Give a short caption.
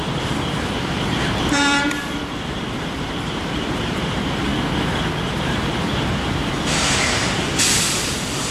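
Steady street traffic noise.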